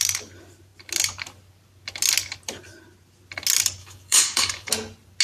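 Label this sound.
ratchet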